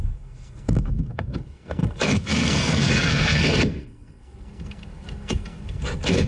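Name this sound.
impact driver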